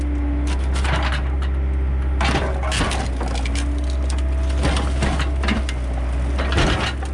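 Excavator bucket and thumb crushing a rusted 1999 Dodge Ram pickup's cab: irregular crunching and cracking of sheet metal and glass over the steady low drone of the excavator's engine.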